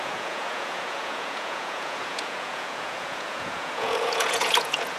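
Steady trickling water hiss from the tank's siphon hose, a large kerosene hand pump drawing out water and droppings. About four seconds in comes a brief burst of gurgling and splashing, with air bubbling up through the tank water.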